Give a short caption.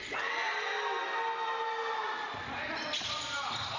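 Live sound of an indoor basketball game: the ball bouncing on the court and players' voices, echoing in a large gym.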